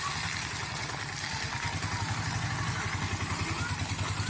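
Autorickshaw's small engine running with an even, rapid pulse, growing louder over the last couple of seconds, with a bird chirping briefly near the end.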